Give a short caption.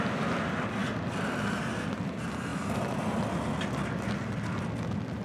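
Double-stack intermodal container train rolling past: a steady rumble of the well cars' steel wheels on the rails, with a few faint knocks.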